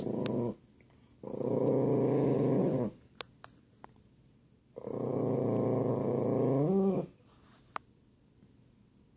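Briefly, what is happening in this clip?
Dog growling at its own reflection in four long growls with short pauses between.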